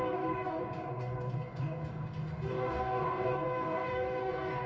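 Locomotive air horn sounding for a grade crossing as a train approaches. A steady blast eases off a little before two seconds in, and a second long blast starts a little under three seconds in.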